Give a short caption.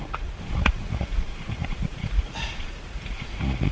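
Camera carried by a person walking outdoors: irregular soft thumps and bumps of footsteps and handling, a couple of sharp clicks, and two short breathy hisses.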